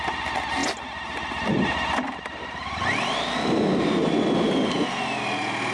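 Honda ST1300 Pan European's V4 engine running as the motorcycle pulls away at low speed, with a whine that rises in pitch about three seconds in, holds, then eases down. Two short clicks sound within the first two seconds.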